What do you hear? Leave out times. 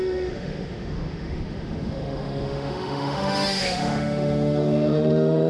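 Superbikes with loud full aftermarket exhaust systems riding up a winding road one after another, engines revving, the pitch climbing and dropping again and again.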